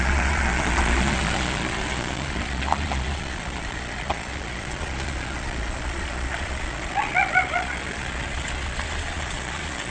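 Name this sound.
vehicle engines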